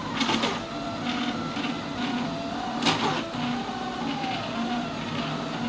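Kossel-style delta 3D printer running as it lays down the first perimeter lines: its stepper motors whine in tones that glide up and down with each move of the print head, over a steady hum. Two short, louder rushes stand out, about half a second in and near the middle.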